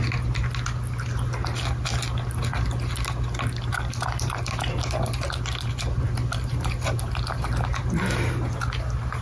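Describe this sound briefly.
A cat eating dry kibble mixed with a lickable Churu treat from a ceramic bowl.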